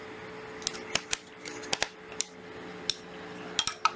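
About ten irregular sharp clicks and light metallic taps from handling a MAX RB-395 rebar tying tool: fingers on its controls and a screwdriver poking at the wire in its nose. A faint steady hum runs underneath.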